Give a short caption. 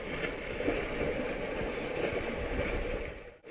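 Sea surf washing over shoreline rocks, with wind rumbling on the microphone; a steady, even wash of noise.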